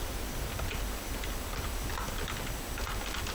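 Typing on a computer keyboard: a quick run of about a dozen separate keystrokes, starting about half a second in.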